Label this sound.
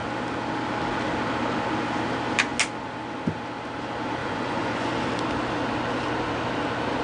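room hum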